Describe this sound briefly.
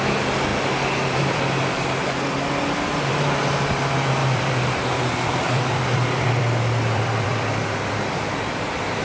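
Honda CB650F's inline-four engine running under a rider, with wind and road noise.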